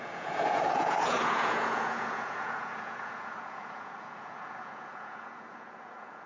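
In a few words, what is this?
rushing noise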